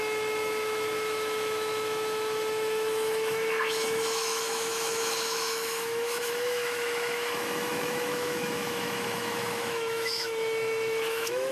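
Shop vac running with a steady whine, its hose drawing coolant out of a snowmobile's coolant hose. Rushing noise swells about three and a half seconds in and again mid-way, and the whine's pitch wavers slightly as the load changes.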